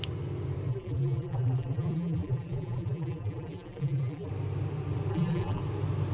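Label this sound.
rumble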